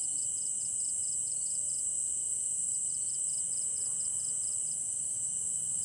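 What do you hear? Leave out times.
Night chorus of crickets and other insects: a steady high-pitched trill, joined by another insect's rapid pulsed chirps in short runs.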